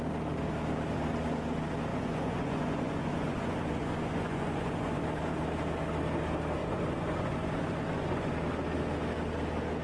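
Motorboat engine running steadily underway, a constant low hum with water and wind rush over it, heard from on board.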